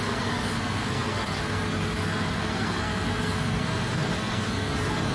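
Steady low machine hum with a rushing noise over it, from bakery machinery running without a break.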